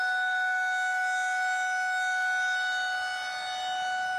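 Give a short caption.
Federal Signal 2001 electromechanical outdoor warning siren sounding a steady, single-pitch alert tone at full speed during a monthly test. The horn rotates, so the tone swells and fades slowly as it turns toward and away from the listener.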